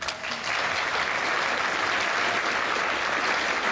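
Studio audience applauding, building up within the first half second and then steady.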